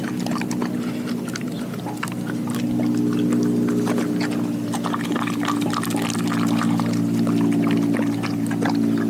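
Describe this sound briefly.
German shepherd mix licking, mouthing and chewing a whole raw mackerel pike and sardine from a glass bowl.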